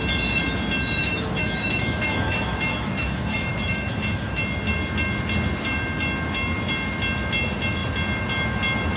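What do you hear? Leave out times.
Freight cars rolling past at a grade crossing: a steady, continuous rumble and clatter of steel wheels on the rails, with a thin high ringing tone held above it throughout.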